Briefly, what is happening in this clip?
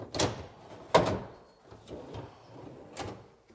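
IKEA Maximera hidden drawer being set onto its runners and slid in and out of the cabinet.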